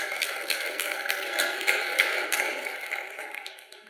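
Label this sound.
applause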